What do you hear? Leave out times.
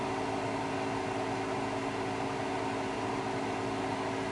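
Steady noise inside a car's cabin in slow traffic: an even hiss with a few low, steady hum tones from the car's engine and ventilation.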